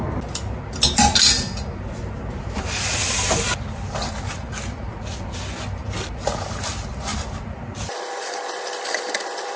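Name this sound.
water tap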